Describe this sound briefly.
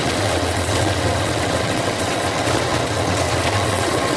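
Horizontal boring mill running with a steady whine from the spindle and drives.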